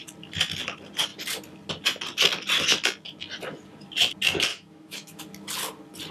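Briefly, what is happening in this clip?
Small carving knife scraping and cutting bark off an Italian cypress (Cupressus sempervirens) trunk in quick, irregular strokes. The bark is being stripped along a line to extend the shari (deadwood).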